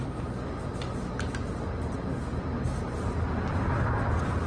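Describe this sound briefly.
A paper airplane being folded and creased by hand.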